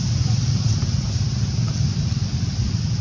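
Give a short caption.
Steady low outdoor rumble, with a steady high-pitched hiss above it and no clear animal calls.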